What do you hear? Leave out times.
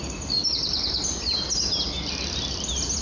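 Songbirds singing, with several high, quick trilling phrases overlapping one another.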